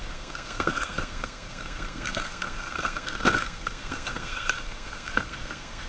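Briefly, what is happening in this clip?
Irregular clicks and knocks of a plastic tackle box being handled against a plastic kayak hull.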